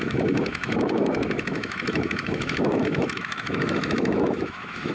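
Single-cylinder diesel engine of a two-wheel walking tractor running with a rapid, steady chug while pulling a trailer loaded with rice sacks.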